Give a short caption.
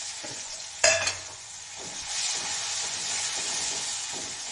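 Chopped onion sizzling in hot oil in a brass kadai as it is stirred with a slotted spatula.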